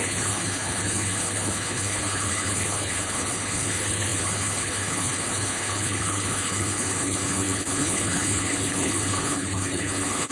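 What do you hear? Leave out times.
Belt sander driven by an 8-inch, 1 horsepower bench grinder, running steadily with a dust extractor drawing air from the belt.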